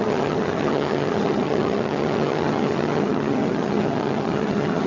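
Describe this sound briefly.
Wooden motor launch's inboard engine running steadily as it cruises, a constant hum over a steady rush of water and wind.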